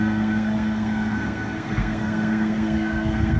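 A steady mechanical hum with a faint, constant higher tone over low background noise.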